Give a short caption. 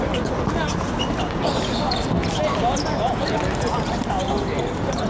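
A football being kicked and bouncing on a hard outdoor court, heard as a few sharp thuds scattered through, with players' voices calling in the background.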